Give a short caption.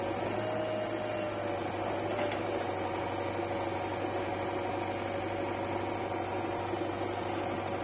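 Diesel engines of a JCB 3DX backhoe loader and a tractor running steadily under working load. A pitched whine rises and dips briefly now and then as the backhoe works its hydraulics.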